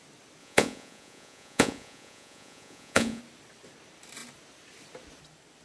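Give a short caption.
Machete chopping green bamboo poles.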